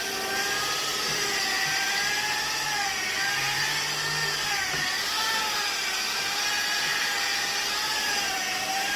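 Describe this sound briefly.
Electric paint polisher running with cutting compound on flatted 2K paint, a steady motor whine whose pitch keeps wavering up and down.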